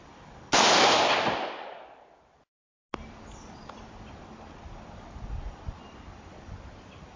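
A single AR-15 rifle shot about half a second in, its report echoing and fading away over nearly two seconds.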